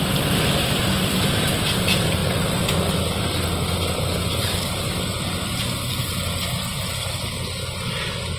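Dump truck engine running steadily, fading slowly as it moves away.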